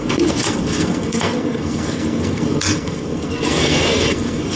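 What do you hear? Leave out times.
Sharp plastic clicks and knocks as the bowl and lid of an electric chopper are fitted and pressed.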